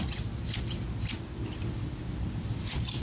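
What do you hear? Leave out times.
Green-handled grass shears snipping through tall grass in many quick, repeated cuts.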